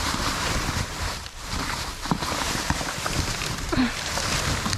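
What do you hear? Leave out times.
Rummaging through rubbish in a dumpster: a continuous rustle and crinkle of plastic bags and packaging being handled, with scattered low knocks and thumps.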